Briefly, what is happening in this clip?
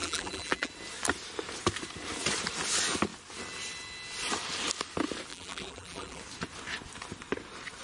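Footsteps of a person walking briskly over rough ground, with irregular knocks and rustle from a hand-held camera and clothing.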